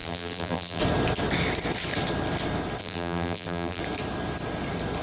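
Snack packaging crinkling and rustling as it is handled: a continuous crackle with many sharp little clicks.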